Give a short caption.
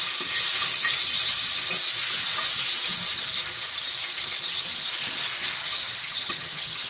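Vegetables sizzling steadily in a stainless steel pan over a gas burner, an even hiss with no pauses.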